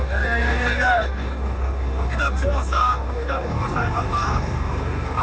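Low, steady diesel engine drone of a wheel loader at work, its note shifting a little past halfway, with a voice calling out over it.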